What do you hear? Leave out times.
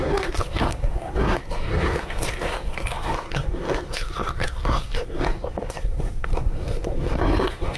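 A person biting and chewing a crunchy food, close to a clip-on microphone: a quick, irregular run of crisp crunches and crackles.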